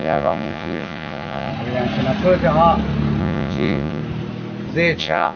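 A man talking in short phrases over a motor vehicle's engine running close by, its low hum growing louder through the middle and then fading.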